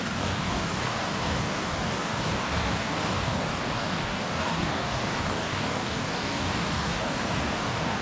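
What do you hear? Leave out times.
Steady rush of a fast mountain stream tumbling over rocks as white water.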